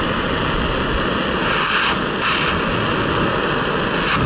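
Wind rushing over the microphone as a steady hiss, with two short louder bursts of hiss about one and a half seconds in and a brief one near the end.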